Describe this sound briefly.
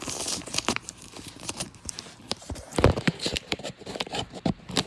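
A cardboard shipping box and its packing being torn open and handled by hand: irregular tearing, crinkling and crackling.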